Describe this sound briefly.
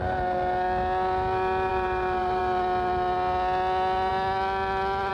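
A 2013 Yamaha R6's inline-four engine, breathing through an Akrapovic short end can, running hard at high revs under way with a high, steady note.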